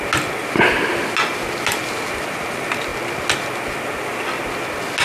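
Tin snips clipping the excess wire leads of soldered components on a circuit board: about six faint, sharp snips, irregularly spaced.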